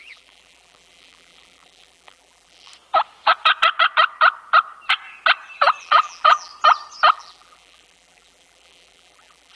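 A turkey call run as a quick series of hen yelps, roughly fifteen sharp notes at about four a second for about four seconds, starting a little before the middle: a hunter calling to draw a response from gobblers.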